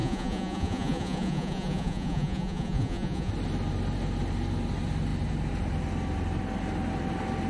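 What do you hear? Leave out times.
Fiat 480 diesel tractor engine and the wheat thresher it drives, running steadily under load as sheaves are fed into the threshing drum: a continuous heavy drone.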